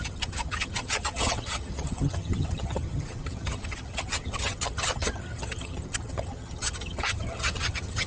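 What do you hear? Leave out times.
A rapid, irregular run of short clicks and light scrapes over a steady low rumble.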